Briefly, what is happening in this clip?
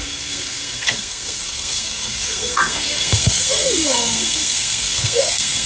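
Food sizzling on a barbecue grill: a steady hiss, with scattered sharp clicks and clinks throughout.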